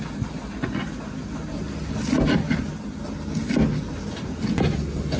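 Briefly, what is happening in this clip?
Kitchen knife chopping cooked pork stomach on a wooden cutting board.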